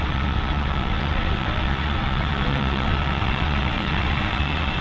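John Deere 8R 370 tractor's engine running hard under heavy load as it drags the pulling sled slowly forward, steady throughout, with a faint thin high whine above it.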